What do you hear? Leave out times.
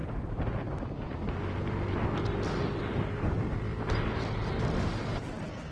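Motorcycle engine running steadily while riding, nearly buried under heavy wind rush on the microphone.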